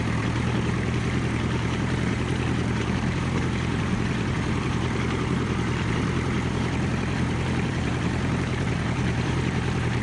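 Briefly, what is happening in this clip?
International tractor engine running steadily as the tractor drives.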